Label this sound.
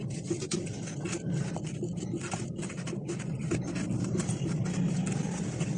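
cucumber slicer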